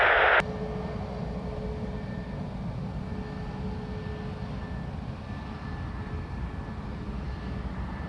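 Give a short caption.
Airbus A320neo jet engines running as the airliner taxis: a steady jet hum with a faint high whine, growing slowly louder.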